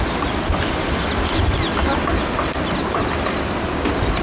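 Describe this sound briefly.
Steady high-pitched insect buzzing, like crickets.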